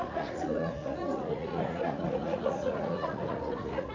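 Several people talking at once, overlapping voices with no single speaker clear: audience chatter.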